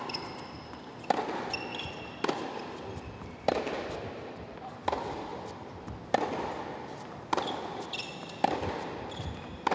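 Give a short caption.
Tennis rally on a hard court.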